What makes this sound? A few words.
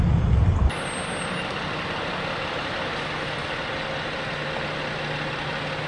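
car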